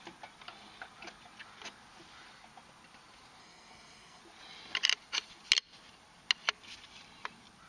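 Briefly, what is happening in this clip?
Small metallic clicks and taps as a snowmobile's starter pinion gear and its retaining collar are worked by hand on the starter shaft.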